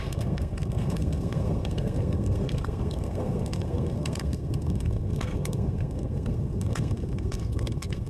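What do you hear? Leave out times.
Wood fire burning: a steady low rush of flames with irregular crackles and sharp pops from the burning wood, a few of them louder and snappier.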